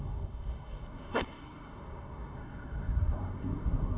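A golf pitching wedge striking the ball from the fairway turf: one sharp, crisp click about one and a half seconds in.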